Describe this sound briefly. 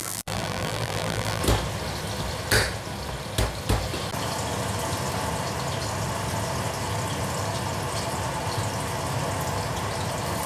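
Kitchen range-hood extractor fan running steadily.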